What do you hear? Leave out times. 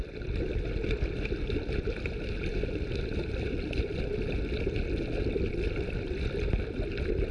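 Underwater pool noise picked up by a submerged action camera: a steady, muffled rushing and bubbling of water.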